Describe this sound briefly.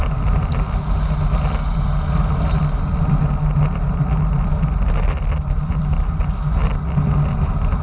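Wind rushing and buffeting over a bike-mounted camera's microphone on a fast road-bicycle descent. It is a steady loud low rumble mixed with tyre-on-asphalt noise, and frequent small knocks from bumps in the road.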